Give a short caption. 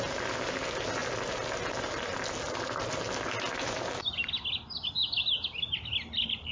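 Spicy bulgogi and octopus hot pot simmering in a pan, bubbling and crackling.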